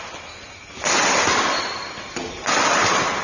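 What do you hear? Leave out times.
Badminton racquets striking a shuttlecock back and forth in a doubles rally.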